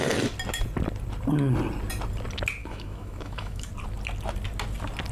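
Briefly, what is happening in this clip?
Metal spoons clinking against a ceramic bowl and plate, a few of the clinks ringing briefly, between several loud slurps and chewing of soft agar jelly and grapes. A steady low hum runs underneath.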